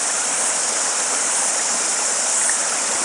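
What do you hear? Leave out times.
A steady, high-pitched chorus of insects over the rushing of a rocky bush stream.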